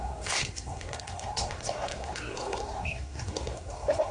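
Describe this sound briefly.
Scattered sharp taps and crunches of hornbills and squirrels feeding on seed at a clear seed jar on a stump, beaks knocking on the jar and wood.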